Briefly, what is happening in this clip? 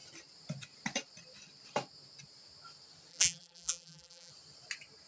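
Steady high-pitched chirring of crickets, with a few sharp clicks and knocks as sticks of firewood are laid on a clay hearth and a fire is lit.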